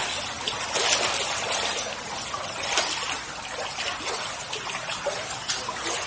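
Feet wading through ankle-deep floodwater on a tiled floor, a run of irregular splashes over the steady rush of shallow water flowing.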